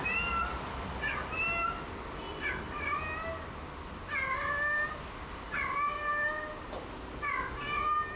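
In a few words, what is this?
cat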